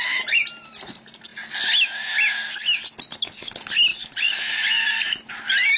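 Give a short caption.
Cockatiel chicks giving high, rasping begging calls in a dense, fast stream.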